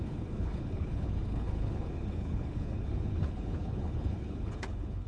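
Steady, loud rumble in a Boeing 717 cockpit during the landing roll just after touchdown, with the Rolls-Royce BR715 engines in reverse thrust and the wheels running on the runway, with a few light clicks. The sound fades out quickly near the end.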